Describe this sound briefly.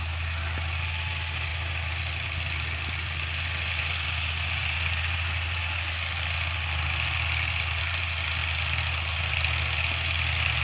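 New Holland 480S (Fiat 480) tractor's diesel engine running steadily under load while pulling a cultivator, growing gradually louder as it approaches.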